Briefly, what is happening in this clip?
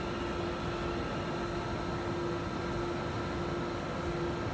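Domino K600i UV inkjet label press running steadily, a constant machine hum and whir with held tones as the label web moves through.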